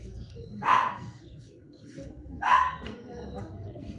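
A dog barking: two single barks, about two seconds apart.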